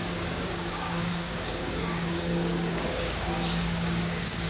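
ALCO WDM-2 diesel-electric locomotive's engine giving a steady low drone as it approaches from a distance. Short high chirps repeat about once a second over it.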